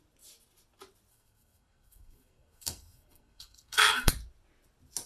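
Adhesive tape pulled off a desktop tape dispenser with a short rasping peel and torn off against its cutter with a sharp snap, about three and a half seconds in. Faint paper rustles and light taps come before it and a small click after.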